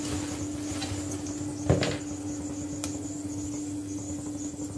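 Cumin seeds, dried red chillies and bay leaves frying gently in hot oil in a pot: a faint crackle and patter of tempering spices over a steady low hum. A single short knock about two seconds in.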